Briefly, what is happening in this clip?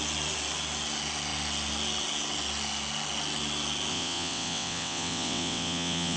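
Handheld electric car polisher with a foam pad running steadily on a car bonnet's paintwork, a constant motor hum with a hiss above it, as light scratches in the paint are polished out.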